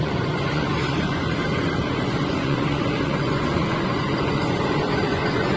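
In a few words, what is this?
tractor engine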